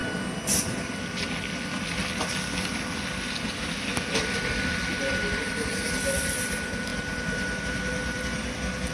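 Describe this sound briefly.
Hakone Tozan Railway Moha 1/2 electric car rolling slowly past at close range, its wheels and running gear rumbling under a steady pulsing tone.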